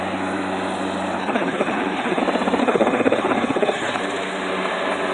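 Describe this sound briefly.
Helicopter rotor and engine noise from a lifting helicopter carrying an air-conditioning unit slung on a long line.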